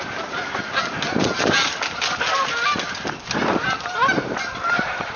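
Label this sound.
goose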